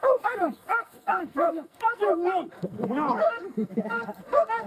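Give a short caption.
Hunting dogs held back on the leash yelping and whining in a rapid, excited stream of high calls, with a few lower, longer calls among them.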